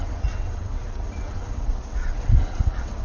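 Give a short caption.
A few faint, short bird calls in the background over a low, steady hum.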